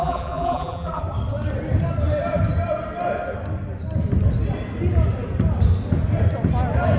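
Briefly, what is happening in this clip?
Indoor basketball game: a ball bouncing and thudding on a hardwood court among players' footsteps, under a constant din of players and spectators shouting and chattering, echoing in a large gym.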